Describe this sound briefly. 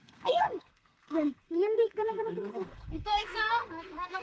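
Water splashing and sloshing in a shallow, muddy fishpond as people wade and work their hands through it, with voices talking over it.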